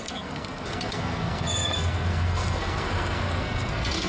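A motor vehicle's engine running, its low hum growing louder about a second in, with a short burst of noise near the end.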